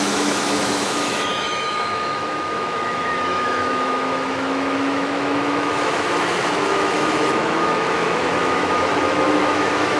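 ÖBB Siemens Taurus electric locomotive and its train running along the station track, with a steady electric hum. A tone in the hum slowly rises partway through, and there is a short hiss about half a second in. The noise grows louder as the locomotive comes closer.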